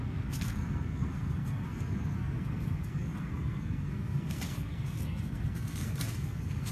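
Steady low rumble with a few brief crackles of dry leaf litter, stirred as long-tailed macaques forage among the leaves.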